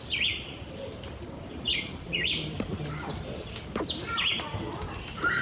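Bird chirping: about six short high calls, each dropping quickly in pitch, mostly in pairs, over a quiet background, with two faint clicks around the middle.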